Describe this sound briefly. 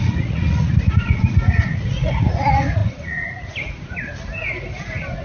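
Outdoor ambience with birds chirping.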